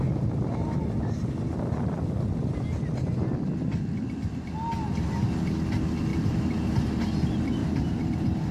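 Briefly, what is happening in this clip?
Steady drone of motorboat engines underway, the small Mercury 15 hp outboard on the Lund running at speed close alongside together with the camera boat's own engine, over the rush of water and wind.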